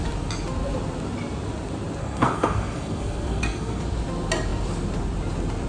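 Metal tongs stirring meat on a hot metal grill pan, clinking against the pan several times, loudest about two seconds in, over a steady sizzle.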